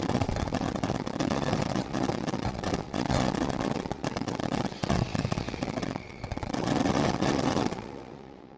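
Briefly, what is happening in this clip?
Professional aerial firework shells and barge-fired comets going off in a rapid, continuous barrage of bangs and crackle: the closing salvo of the display.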